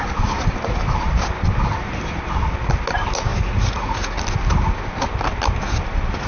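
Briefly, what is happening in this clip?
Thin bamboo sticks clicking and knocking against each other as they are handled and laid out for a bamboo stool frame: an irregular scatter of sharp clicks.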